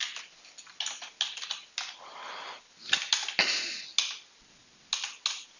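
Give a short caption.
Computer keyboard typing: irregular runs of faint keystroke clicks with short pauses between them.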